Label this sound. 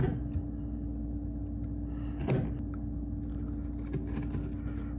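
chisel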